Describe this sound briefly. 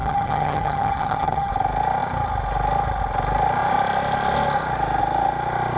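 Honda SL90's small single-cylinder four-stroke engine running while the motorcycle is ridden along, its pitch rising and falling several times with the revs.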